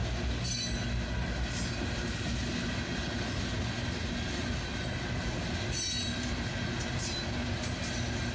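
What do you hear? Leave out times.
Freight cars of a Florida East Coast Railway train rolling past at a grade crossing: a steady low rumble of wheels on rail, with short high-pitched squeaks from the wheels now and then.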